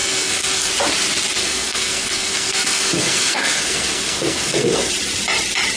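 Meat and vegetables sizzling in butter on a tabletop grill, a steady hiss with scattered sharp clicks that come more often near the end.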